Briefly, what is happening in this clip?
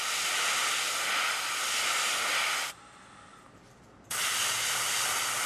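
Dual-action gravity-feed airbrush spraying paint with a steady hiss of air. After a few light handling clicks, it gives one short burst.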